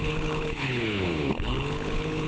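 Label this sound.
brush cutter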